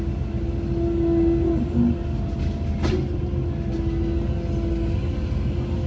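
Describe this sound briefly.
Cat 312E excavator's diesel engine and hydraulics running steadily, heard from inside the cab, with a constant hum as the boom swings the tree shear.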